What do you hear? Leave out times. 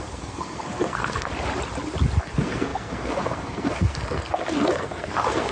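Calm shallow seawater sloshing and lapping at close range, with wind on the microphone.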